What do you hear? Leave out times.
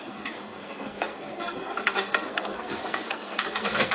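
Sharp split air conditioner's indoor unit starting up.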